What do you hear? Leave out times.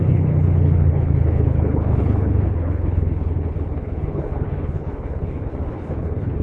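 Motorcycle engine running, with wind and road noise on the on-board microphone.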